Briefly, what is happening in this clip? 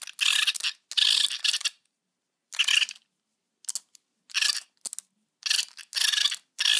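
The Small Soldiers Insaniac kids-meal figure's arm-action mechanism making its 'crazy noise'.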